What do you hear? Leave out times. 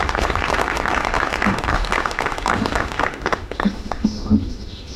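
Audience applauding.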